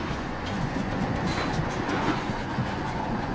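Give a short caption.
Heavy power-plant machinery rumbling continuously with irregular rattling and knocking: plant shaking as steam pressure builds in the reactor's cooling system.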